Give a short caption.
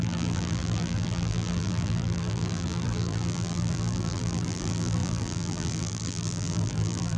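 Steady low rumbling noise with a fainter hiss above it, with no distinct calls or knocks.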